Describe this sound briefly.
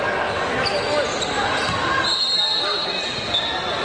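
Live basketball game sounds in a large echoing gym: a ball bouncing on the hardwood court, short high sneaker squeaks, and overlapping voices of players and spectators calling out.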